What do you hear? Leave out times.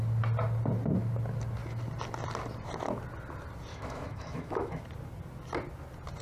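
Pages of a thick spiral-bound report being turned and the booklet handled on a counter.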